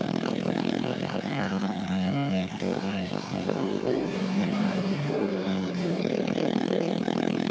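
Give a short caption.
Suzuki GS500's parallel-twin engine heard through an aftermarket Akrapovic exhaust, recorded close to the tailpipe under the licence plate while riding. The engine note climbs through the gears, with brief breaks at the shifts.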